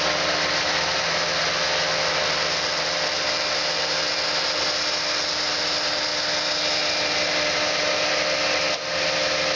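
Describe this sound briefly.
Bobcat S630 skid-steer's diesel engine running steadily under load, with a steady hum and a higher steady whine, while it drives a CareTree tree spade; the noise dips briefly a few times.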